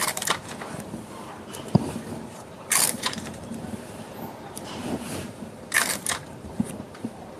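Sheets of pattern-drafting paper rustling as hands handle them, in three short bursts about three seconds apart.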